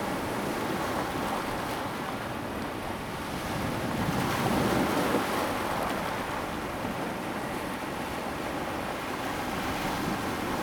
尚海灘, Zhubei City, Hsinchu County - beach
in the beach, Sound of the waves, High tide time
Zoom H2n MS+XY
Hsinchu County, Taiwan, 26 August 2017